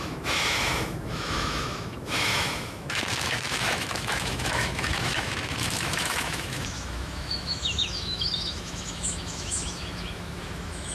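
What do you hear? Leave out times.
Small birds chirping.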